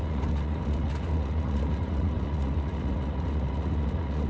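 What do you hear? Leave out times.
Inside a 2007 MCI D4500CL coach, its Caterpillar C13 ACERT diesel engine running steadily: a low, even drone with a faint steady whine above it and no gear changes or rev changes.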